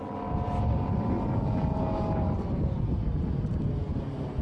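Radio-controlled model airplane flying overhead, its motor and propeller droning at a steady high pitch that sinks slightly and fades out about two and a half seconds in. Wind rumbles on the microphone throughout.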